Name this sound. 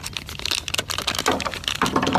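fishing tackle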